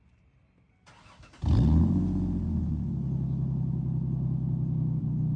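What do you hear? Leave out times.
Ford Explorer Sport Trac's 4.0-litre V6 with a Magnaflow exhaust cold-starting.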